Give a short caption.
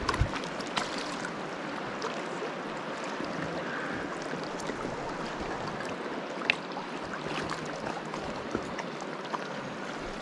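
Creek water flowing and rippling around a kayak as a steady rush, with a few small clicks and knocks.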